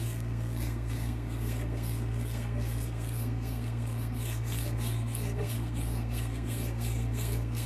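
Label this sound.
hum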